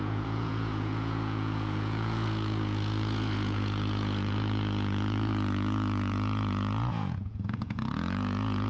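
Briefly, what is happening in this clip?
Yamaha sport ATV engine under hard throttle climbing a sand dune.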